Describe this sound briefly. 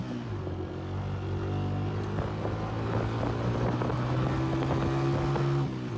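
Motorcycle engine running under way on a loose sand track.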